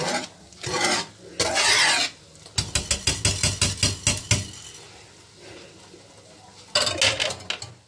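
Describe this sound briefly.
Wire balloon whisk stirring a simmering cream sauce in a frying pan, its metal tines scraping and rattling against the pan. A few sharp clinks are heard, and later comes a short run of fast, even whisk strokes.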